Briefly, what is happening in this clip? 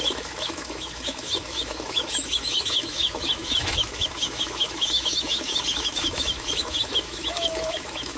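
A flock of finches feeding.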